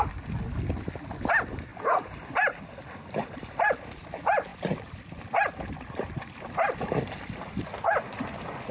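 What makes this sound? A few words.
dog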